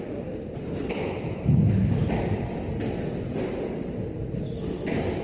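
Squash rally: the ball's dull thuds off rackets and court walls, a string of strikes roughly a second or less apart, the loudest and deepest about one and a half seconds in.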